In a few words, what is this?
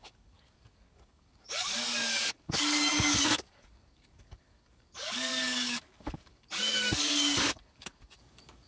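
cordless drill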